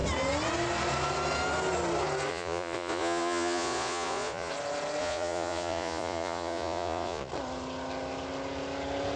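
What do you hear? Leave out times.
Two supercharged Pontiac GTOs rumbling deeply at the line.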